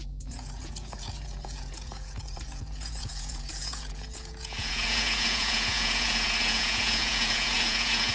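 Electric mixer beating egg yolk into a creamed cookie batter. Its motor starts about half a second in and runs louder with a steady high whine from about four and a half seconds in, likely a higher speed.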